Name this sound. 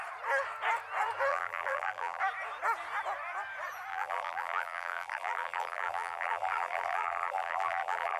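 sled dogs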